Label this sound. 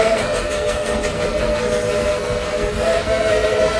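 steam whistle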